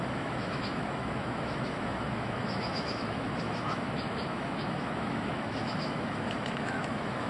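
Steady background hiss with faint, scattered bird chirps.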